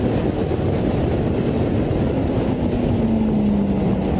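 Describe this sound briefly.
Honda S2000 four-cylinder engine in a Westfield clubman car running hard at racing speed, its note falling as it slows for corners and rising again as it accelerates out, under a heavy rush of wind noise in the open cockpit.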